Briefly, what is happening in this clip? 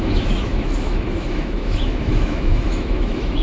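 Steady low rumble of a moving vehicle, with faint light ticks and squeaks over it.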